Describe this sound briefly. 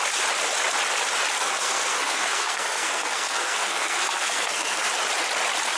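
Rippling water: a steady wash of small splashes, trickles and gurgles.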